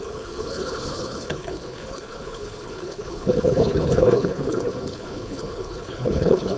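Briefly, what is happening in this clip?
Scuba diver breathing through a regulator underwater.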